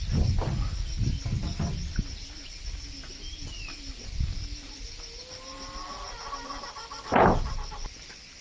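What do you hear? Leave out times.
Wooden planks being handled.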